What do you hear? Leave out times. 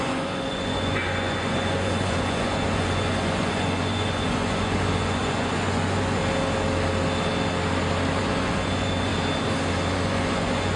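Hot spring-coiling machine winding a red-hot steel bar around its mandrel.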